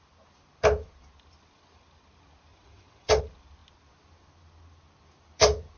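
Three Darryl Fitton steel-tip darts thrown one after another and landing in a dartboard, each a single sharp thud, roughly two and a half seconds apart.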